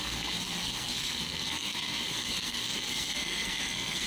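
Many small jets of a ground-level plaza fountain spraying up and splashing back onto wet stone paving, making a steady hiss.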